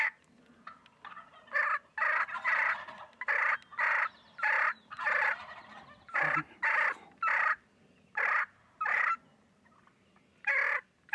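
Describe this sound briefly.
Several wild turkey gobblers gobbling over and over, the rapid rattling gobbles coming in runs that overlap one another, with only brief pauses between runs.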